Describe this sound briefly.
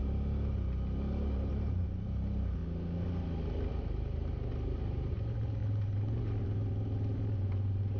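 Off-road side-by-side UTV engine running steadily while driving a rough dirt trail, its low drone shifting up and down in pitch with the throttle.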